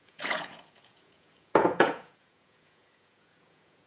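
Lemon juice poured from a steel jigger over ice in a stainless shaker tin: a short splash, then two sharp knocks about a quarter-second apart.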